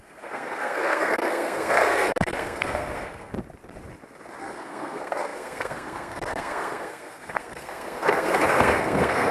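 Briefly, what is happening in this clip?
Wind rushing over the microphone and skis sliding on snow while skiing downhill through telemark turns.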